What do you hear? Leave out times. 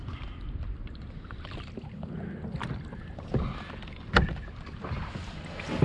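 Pedal-drive fishing kayak under way on the sea: water washing against the hull, with several sharp knocks scattered through it.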